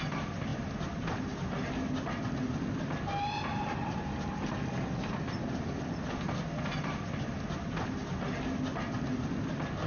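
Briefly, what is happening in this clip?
Railway carriages passing at speed: steady rumble of the train with repeated clicks of the wheels over rail joints.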